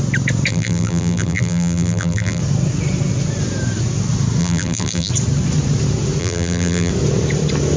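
A steady low hum, like a motor running, with scattered sharp clicks and a few faint, short high squeaks.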